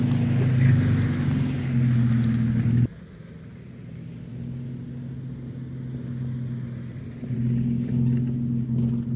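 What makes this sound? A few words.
car engine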